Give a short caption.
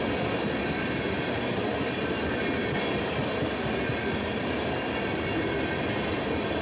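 A freight train of tank cars rolls steadily past, with continuous loud wheel-on-rail noise. Thin, steady, high squealing tones from the wheels ride over it.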